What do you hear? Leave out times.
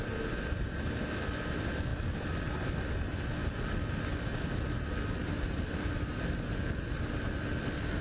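Modenas Ninja 250's parallel-twin engine running at steady highway cruising speed under heavy wind rush on the microphone.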